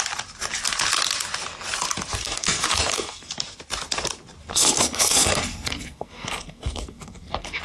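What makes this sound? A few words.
plastic packaging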